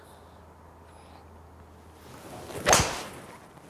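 A golf swing with a 2017 TaylorMade M2 hybrid (rescue) club: a brief rising swish of the club, then one sharp crack of clubhead on ball about three seconds in. The ball is struck low on the face, a bottomed strike.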